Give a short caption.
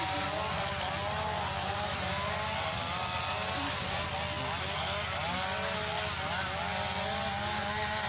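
A small engine running and revving up and down, its pitch wavering unsteadily, over a steadier low engine hum.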